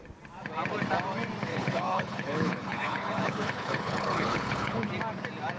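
Several people talking over one another, with an engine idling steadily underneath.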